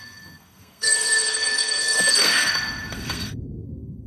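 Telephone bell ringing: the end of one ring fades out, then a second ring begins about a second in and lasts about two and a half seconds before cutting off.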